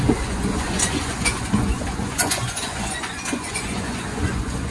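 Steady low rumble of a sailboat under way, heard inside its cabin, with scattered light clicks and knocks from the boat's fittings and contents.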